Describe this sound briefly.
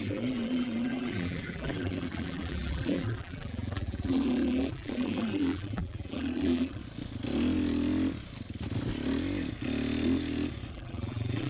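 Sherco SEF 300 Factory four-stroke single-cylinder enduro motorcycle being ridden over rough ground, the engine note rising and falling with repeated bursts of throttle and brief lifts off it. Clattering knocks from the bike bouncing over the terrain come through between throttle bursts.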